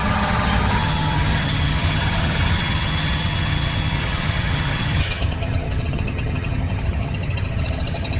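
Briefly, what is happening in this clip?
Tractor engine running steadily at an even, low pitch.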